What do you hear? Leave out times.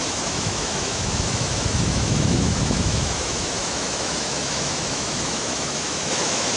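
Fast, muddy river in spate rushing over shallows in a steady, even noise.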